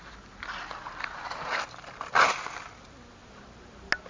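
Aluminium foil crinkling and tearing as a knife cuts open a foil-wrapped, ember-baked fish, with a louder crunch about two and a half seconds in.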